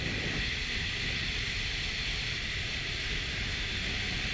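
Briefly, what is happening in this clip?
2003 Ski-Doo MXZ 600 snowmobile's Rotax two-stroke twin running under way.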